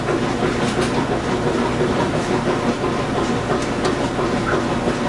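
Water running steadily from a bathroom sink tap, an even rushing noise.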